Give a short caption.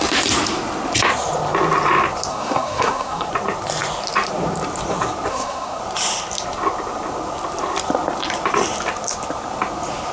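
Pug puppy chewing and gnawing, a faint run of irregular crunches and small clicks.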